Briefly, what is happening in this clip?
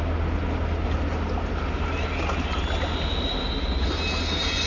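Fast river water rushing steadily over stones.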